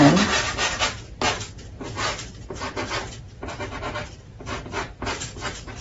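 A soft pastel stick rubbing and scratching across pastel paper in a run of short, irregular strokes, faint.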